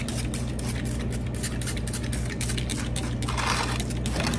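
Trigger spray bottle misting a freshly potted aloe pup: a quick run of short spray bursts as the trigger is pumped, over a low steady hum.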